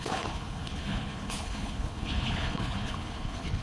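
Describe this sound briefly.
A tennis serve.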